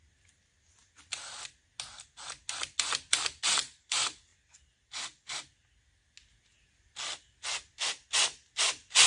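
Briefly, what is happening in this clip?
Cordless drill run in short bursts on the trigger, its twist bit cutting into a PVC pipe. About twenty quick bursts come in three runs.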